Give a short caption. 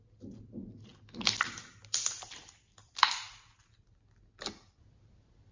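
Hands squeezing and kneading slime, putty slime mixed into store-bought slime, giving a run of short wet squishes and pops.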